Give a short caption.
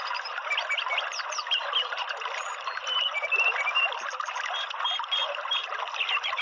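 Many short, high bird chirps and whistles scattered over a steady hiss of running water.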